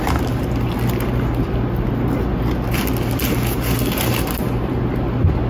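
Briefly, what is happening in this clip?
A burger being bitten and chewed, with its paper wrapper crinkling in bursts of faint crackles over a steady low room hum.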